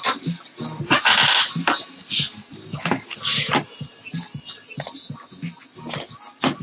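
Scattered light clicks and taps, irregular, like a computer mouse and keyboard being used. There is a brief voice a little under one and a half seconds in.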